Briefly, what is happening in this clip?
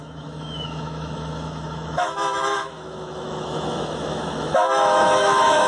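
Kenworth semi-trucks' air horns blowing as they drive past, over the steady low running of their diesel engines.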